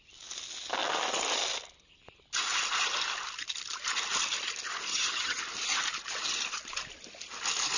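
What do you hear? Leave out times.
Water sloshing through a woven bamboo basket as a hand stirs and rubs a mass of snails, their shells clattering together.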